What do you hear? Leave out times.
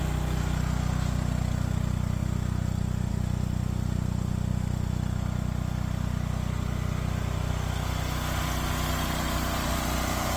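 Portable generator engine running steadily, its exhaust piped through a flexible metal hose to a through-wall muffler.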